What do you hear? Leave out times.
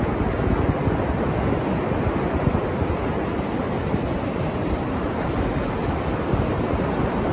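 Ocean surf: waves breaking just offshore and washing up a shallow sandy beach, a steady rushing.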